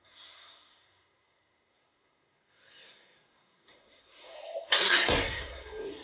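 A weightlifter takes two short, sharp breaths, then cleans a 92 kg barbell loaded with bumper plates. About four and a half seconds in there is a loud clatter of the bar and plates as it is caught in the squat, followed by a second clank near the end.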